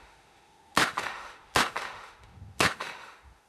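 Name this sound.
gunshot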